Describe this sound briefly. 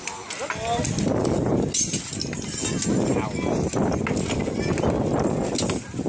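Sparring bout: weapons knocking against a round shield, several sharp knocks spread through the stretch, with scuffling footwork on grass.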